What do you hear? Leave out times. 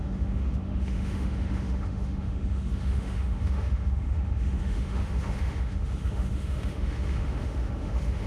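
Wind rumbling on the microphone.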